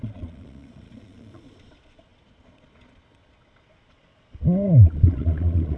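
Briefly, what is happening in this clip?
Two exhalations through a scuba regulator heard underwater: low bubbling rumble.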